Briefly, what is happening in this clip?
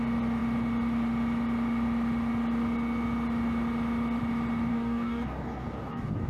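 Cummins six-cylinder turbo diesel of a 1987 FWD bucket truck running steadily.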